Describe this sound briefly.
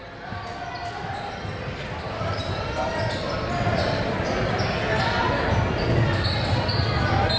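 Indoor basketball game sounds in an echoing gym: a basketball bouncing on the hardwood floor and shoes squeaking, over the chatter of players and spectators.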